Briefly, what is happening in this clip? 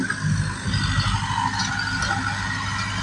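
Diesel engine of a Same orchard tractor running steadily while tilling.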